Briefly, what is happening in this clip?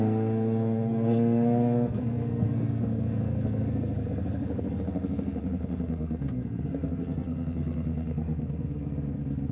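2023 Kawasaki Ninja ZX-4RR's 399 cc inline-four running through an SC-Project exhaust. It pulls up through the revs and eases off several times.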